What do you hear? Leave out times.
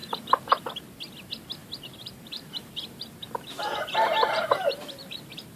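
Chicks peeping in quick, high chirps throughout, with a hen clucking.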